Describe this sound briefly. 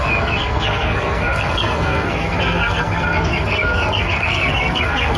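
A flock of silkie chickens clucking and chirping continuously, with many short high calls, over a steady low background rumble.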